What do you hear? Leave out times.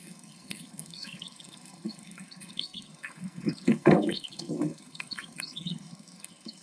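Knocks and thumps against a boat as a just-caught largemouth bass is handled.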